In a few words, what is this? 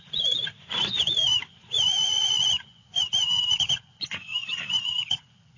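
bald eagle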